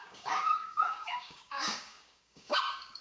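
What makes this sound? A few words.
dog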